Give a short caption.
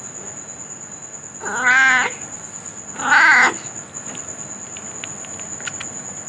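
Domestic cat and kittens meowing.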